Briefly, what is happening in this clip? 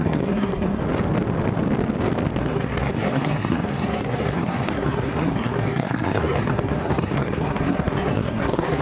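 Steady wind rush over a bare onboard GoPro on a flying FPV model airplane, with the plane's motor and propeller running underneath.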